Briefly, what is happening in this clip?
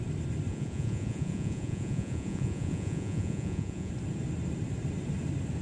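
Steady low rumble of engine and airflow noise inside the cabin of a Boeing 777-200 descending on approach with flaps extended.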